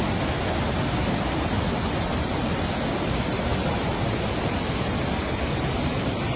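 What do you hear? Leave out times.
Brown flash-flood water rushing over rocks in a swollen stream, a loud, even rush.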